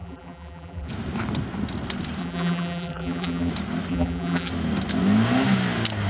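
Car engine revving in uneven surges, starting suddenly about half a second in, with scattered sharp clicks and knocks. The car has crashed nose-first into a tree.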